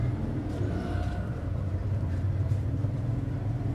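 A steady low engine rumble, with a few faint clicks over it.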